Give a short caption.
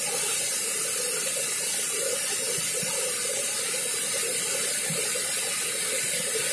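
Dhuandhar Falls, the Narmada River's heavy flow rushing steadily over the falls into a rocky gorge.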